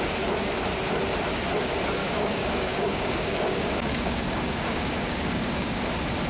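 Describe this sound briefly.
Iron ore processing plant machinery running: a loud, steady din of crushed ore rattling through a rotating drum, screens and conveyors, with water spraying onto the ore.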